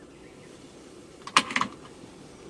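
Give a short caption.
A corkscrew drawing the cork from a wine bottle: a light click.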